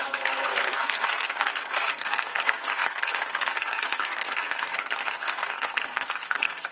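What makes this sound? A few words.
tennis rally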